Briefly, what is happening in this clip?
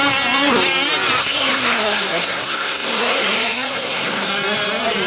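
Several 1/5-scale RC off-road race trucks' small two-stroke gas engines revving over one another, each pitch rising and falling as the throttles open and close.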